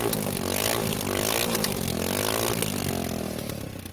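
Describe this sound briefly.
MZ 660 Baghira's single-cylinder engine revved repeatedly through a custom gatling-gun style multi-barrel exhaust.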